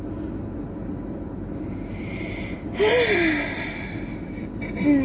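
A loud breathy sigh with a falling voiced tone about three seconds in, then a shorter falling hum near the end, over a steady low hum in a car's cabin.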